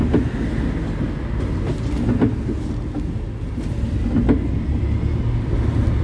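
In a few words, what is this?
bus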